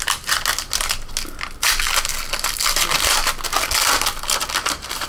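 Foil wrapper of a 2015 Panini Select Soccer trading-card pack crinkling as it is torn open by hand, with two louder crackles, about two seconds in and about four seconds in.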